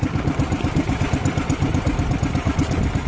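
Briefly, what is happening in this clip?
Small motorized fishing boat's engine running steadily, with a fast, even firing pulse and no change in speed.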